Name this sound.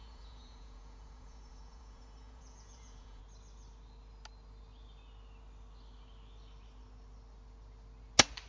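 air rifle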